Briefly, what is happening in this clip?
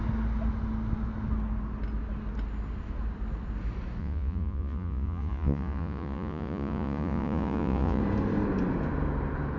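Road traffic: motor vehicle engines running and road noise.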